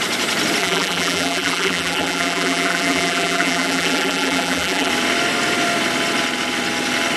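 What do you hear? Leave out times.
Honda 15 hp four-stroke outboard running on a test tank with no propeller fitted, shifted into forward and reverse.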